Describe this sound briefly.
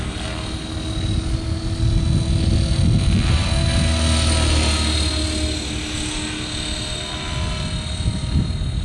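Blade Fusion 480 electric RC helicopter, stretched to 550 size, flying with a steady whine from its rotor and motor.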